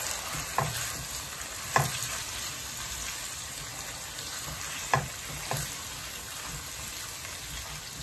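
Sliced onions sizzling in hot oil in a nonstick frying pan on high heat, stirred with a wooden spoon that knocks against the pan about four times.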